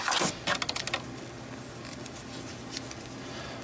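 Thin clear plastic bag crinkling as the action figure is pulled out, stopping about half a second in, followed by a few faint clicks of the plastic figure being handled and then near silence.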